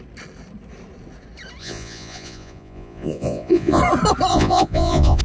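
A person's wordless vocal sounds begin about two and a half seconds in, together with several sharp clicks or knocks and a heavy low thump near the end.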